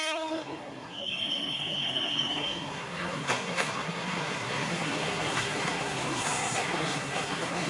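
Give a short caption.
A diesel railcar train arrives at the platform and runs slowly past, its engines and wheels making a steady low rumble.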